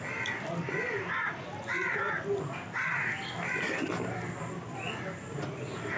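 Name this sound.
bird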